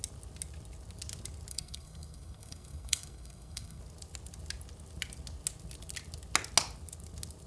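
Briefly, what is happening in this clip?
Wood logs burning in a fireplace.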